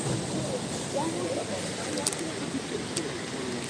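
Indistinct chatter of many people talking at once, with no single voice standing out, and a few faint clicks.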